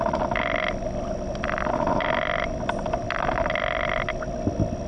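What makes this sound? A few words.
fishing reel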